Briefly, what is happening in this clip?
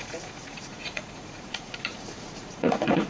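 Light clicks and taps of a hard plastic drone radio controller being handled: a few sparse clicks.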